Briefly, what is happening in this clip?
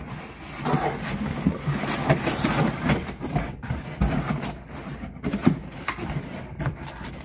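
Cardboard packaging rustling and scraping as a plastic-wrapped RC truck is pulled out of its box, with irregular small knocks and rustles throughout.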